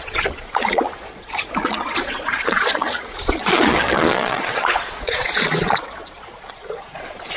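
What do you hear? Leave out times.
Kayak paddling on a shallow river: the paddle blades dipping and pulling through the water.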